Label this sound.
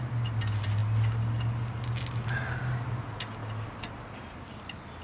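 brake caliper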